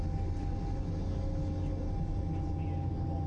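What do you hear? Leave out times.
Multidocker cargo-handling machine running steadily, a low engine drone with a thin steady whine over it, as its hydraulic grapple is lowered onto stacked pulpwood.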